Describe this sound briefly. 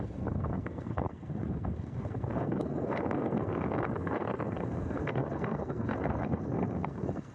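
Wind rushing and buffeting over a phone's microphone on a moving motorcycle, with the motorcycle's engine running underneath.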